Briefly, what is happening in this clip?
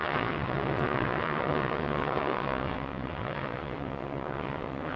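Jet airliner engines running as aircraft taxi and roll along the runway: a steady roar with whining tones that slide down and up in pitch as the jets pass.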